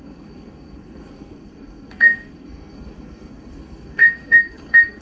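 ATM keypad beeping as keys are pressed to enter a withdrawal amount: one short high beep about one and a half seconds in, then three quick beeps near the end. A low steady hum runs underneath.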